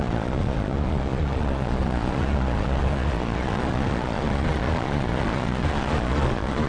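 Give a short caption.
Wind buffeting the microphone with a heavy low rumble, over the steady wash of surf on a sandy beach.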